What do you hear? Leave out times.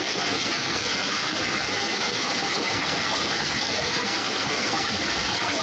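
Steady rush of flowing water, even and unbroken.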